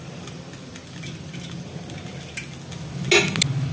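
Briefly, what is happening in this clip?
Chopped onions frying in hot oil in a metal pot, sizzling loudly and stirred with a spoon.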